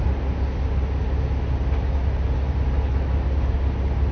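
Bus engine idling while the bus stands still, heard from inside the passenger cabin as a steady low hum.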